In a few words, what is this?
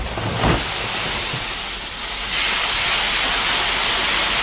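steam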